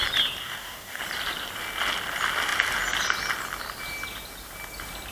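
Outdoor ambience: birds chirping, over a low, steady background rumble.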